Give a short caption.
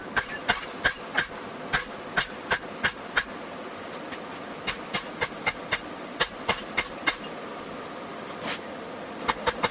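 Hand hammer striking red-hot steel on an anvil, in runs of quick blows with short pauses, the anvil ringing after each strike.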